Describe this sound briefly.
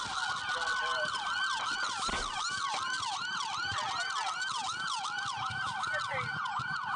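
Several police sirens sounding at once from sheriff's patrol cars, slow wails overlapping fast yelps.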